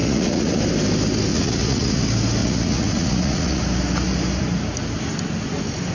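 A steady, low engine drone with a hiss over it. The deepest part fades out about four seconds in and the whole sound slowly grows quieter.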